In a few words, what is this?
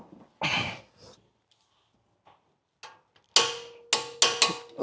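torque wrench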